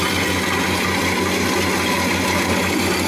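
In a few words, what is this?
combine harvester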